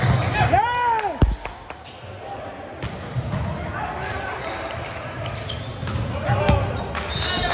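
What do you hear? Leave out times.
Volleyball rally sounds echoing in a gymnasium: the ball being struck and bouncing on the hardwood floor in repeated sharp smacks, amid players' shouted calls.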